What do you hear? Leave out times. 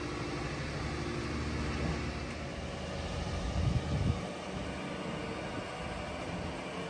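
Diesel engine of the lifting machinery running steadily.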